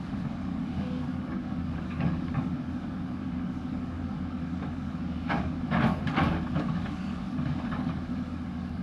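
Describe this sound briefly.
Hyundai 220 crawler excavator's diesel engine running steadily as it digs into a hillside.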